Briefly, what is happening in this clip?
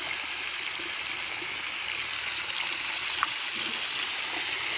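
Groundwater gushing under its own pressure from a well's pipe outlets and splashing onto the ground, forced up after heavy rains. It is a steady, dense rush.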